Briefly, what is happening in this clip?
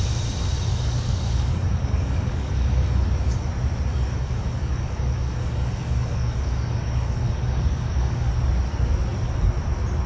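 Insects calling steadily in a high, finely pulsed trill.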